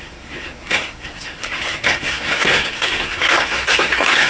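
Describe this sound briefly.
Cardboard advent calendar doors being pried and torn open and chocolates pushed out of the plastic tray: an irregular run of crackling, rustling and small clicks.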